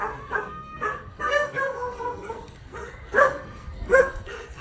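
A small dog yipping and whining over and over in short high-pitched calls, one drawn out longer, with the two loudest yips about three and a half and four seconds in.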